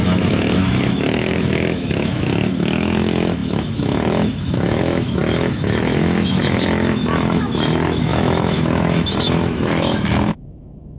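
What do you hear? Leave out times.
Several motorcycles in a convoy revving their engines again and again, the pitch rising and falling, with clatter over them.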